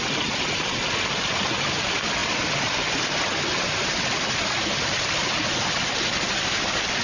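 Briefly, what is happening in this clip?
Small waterfall, running full after rain, pouring off a rock ledge and splashing into a shallow pool: a steady, even rush of falling water.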